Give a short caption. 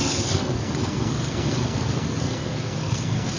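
A flat metal scraper scrapes again and again across a large, hot, oiled iron griddle, each stroke a short rasp over the sizzle of oil, with a steady low hum beneath.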